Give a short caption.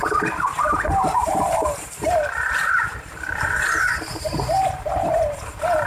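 Green pigeons calling with many short, fluting whistled notes that glide up and down and overlap.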